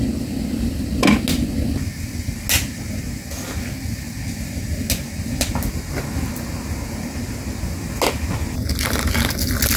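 Scattered sharp clinks and taps of metal kitchenware: a fork against a steel pot, then a stainless-steel double teapot and its lid being handled. A brief rustle comes about nine and a half seconds in.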